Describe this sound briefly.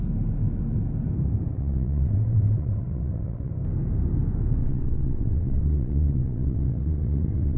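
Truck's diesel engine running, heard from inside the cab as a steady low rumble whose note shifts now and then.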